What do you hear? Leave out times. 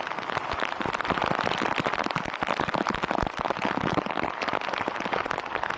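Rain falling steadily on the sea and an open bamboo-outrigger boat: a dense, even hiss of countless drops.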